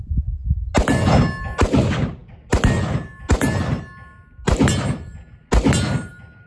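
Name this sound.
rifle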